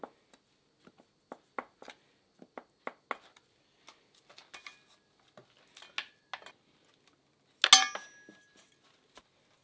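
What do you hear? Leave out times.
Kitchen work with dishes and utensils: a string of short clinks and knocks.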